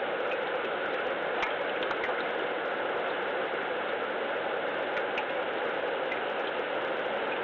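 River current heard underwater: a loud, steady rushing hiss with scattered faint ticks and clicks.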